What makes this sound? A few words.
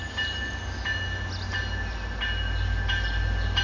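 locomotive bell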